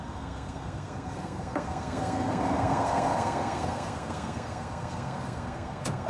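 Brief hiss of R134a refrigerant escaping as the brass valve core replacement tool is unscrewed from the AC service port after a new Schrader valve core is fitted. The hiss swells and fades over about two seconds, with light metallic clicks of the tool about one and a half seconds in and near the end, over a steady low rumble.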